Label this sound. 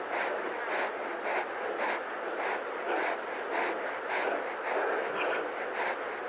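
lion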